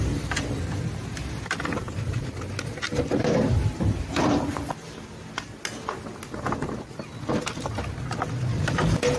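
Plastic car side-mirror housing and screwdriver being handled during disassembly: scattered clicks and knocks of plastic parts and tools, over a low steady background rumble.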